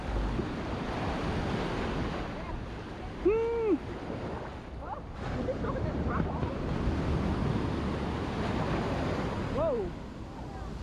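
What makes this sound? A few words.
ocean surf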